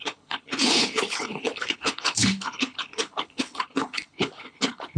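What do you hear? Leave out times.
Close-miked mouth sounds of a person eating Bicol Express, pork in coconut milk, with rice: a dense, irregular run of chewing and lip-smacking.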